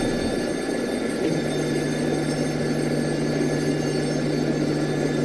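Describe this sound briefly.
Steady drone of machinery at the nose of a Boeing 777-300ER waiting for pushback, with a strong low hum and several high, steady whining tones.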